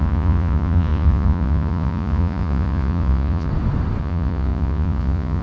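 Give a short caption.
Steady low rumble of distant road traffic in the open air, with no distinct events.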